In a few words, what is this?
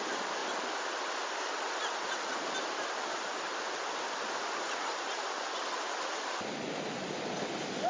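river rapids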